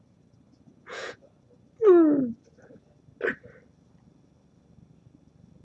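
A young man sniffling and acting out crying: a sniff about a second in, then a loud sob that falls in pitch about two seconds in, then another short sniff.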